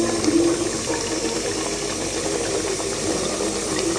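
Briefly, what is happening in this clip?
Egg and brinjal masala gravy sizzling hard in an aluminium pan: a loud, steady hiss.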